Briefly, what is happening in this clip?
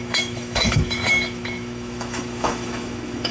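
A few faint, scattered metallic clinks and taps as hand tools are picked up and set down on a metal workbench.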